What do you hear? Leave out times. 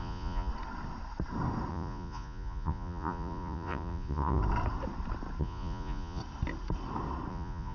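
Underwater sound of scuba breathing.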